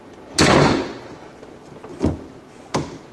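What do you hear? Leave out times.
Diagonal cutters snipping zip ties on a small two-stroke engine.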